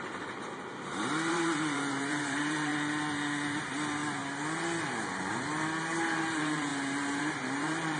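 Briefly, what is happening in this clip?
Small gasoline engine of the tree-felling equipment running hard, its pitch dipping and recovering again and again as it takes load.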